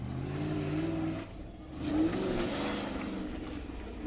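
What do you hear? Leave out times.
A competition off-road 4x4's engine is being driven hard over rough ground. The engine note rises and falls again and again as the throttle is worked.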